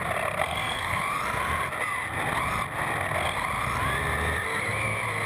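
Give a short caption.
On-board sound of an electric RC truck driven hard: the brushless motor's whine rises and falls in pitch with the throttle over steady tyre noise.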